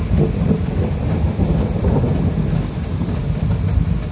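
Steady rain falling over the city, with a low, continuous rumble underneath.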